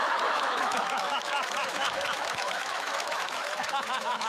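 Studio audience laughing and clapping at a punchline, many voices at once with scattered claps, easing off toward the end.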